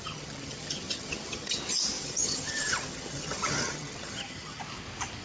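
Newborn macaque giving a few short, very high-pitched squeaks, the loudest about one and a half seconds in, as its mother pulls it back by the leg. Faint scattered clicks and rustles of dry leaves underneath.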